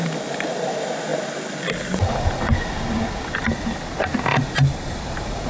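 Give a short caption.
Underwater sound heard through a camera's waterproof housing: a dull, muffled background broken by irregular sharp clicks and knocks, about nine in all.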